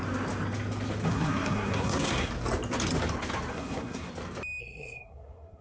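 Electric garage door opener driving the overhead door down onto an obstruction for a force-reverse safety test: a steady mechanical rumble and hum with a loud clunk about two seconds in. The rumble stops abruptly near the end, and two short high-pitched beeps follow.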